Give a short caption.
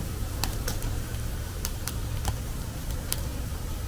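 Wood fire burning in a fire pit, crackling with irregular sharp pops over a low steady rumble.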